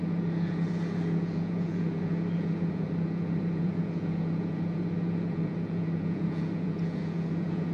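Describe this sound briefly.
Microwave oven running with a steady low hum.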